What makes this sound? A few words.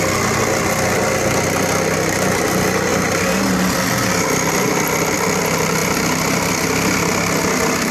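reciprocating saw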